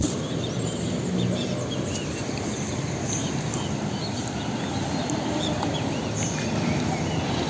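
Birds chirping: many short, faint chirps scattered throughout over a low steady background noise, with one sharp knock under half a second in.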